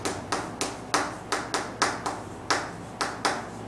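Chalk tapping on a chalkboard as characters are written stroke by stroke: a quick, fairly even series of sharp taps, about four a second.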